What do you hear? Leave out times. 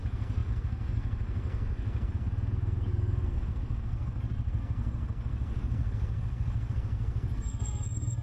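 Road traffic held up in a jam, engines running steadily.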